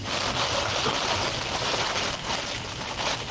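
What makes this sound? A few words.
plastic packaging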